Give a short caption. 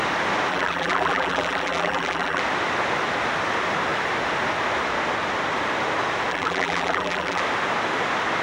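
Steady rushing of river water over rapids, an even roar that does not change.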